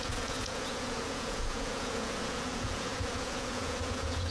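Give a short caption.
Honeybees buzzing in flight in front of the hive entrances, a steady hum throughout. Birds chirp now and then.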